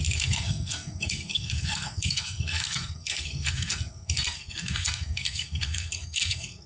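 Irregular small metal clicks and ticks, several a second, from a wrench working the adjusting nut on a water pump pressure switch, tightening the range spring to raise the pressure setting. A faint low hum runs underneath.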